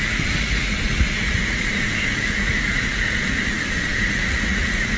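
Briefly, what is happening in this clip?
Steady background hiss and low hum with a faint constant high whine, with no distinct sound events: microphone and room noise on a live video call.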